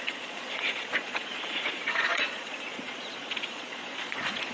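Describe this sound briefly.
Bicycle coasting on a paved path.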